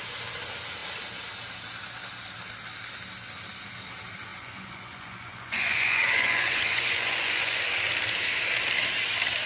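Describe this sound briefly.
HO scale model freight cars rolling along the track, a steady rolling noise of wheels on rails that slowly grows louder.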